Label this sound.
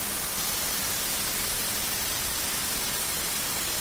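tile cutter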